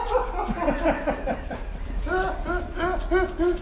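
Two men laughing heartily, ending in a run of about six quick 'ha' pulses roughly four a second, over a steady low hum.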